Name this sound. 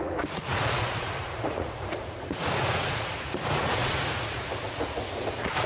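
fireworks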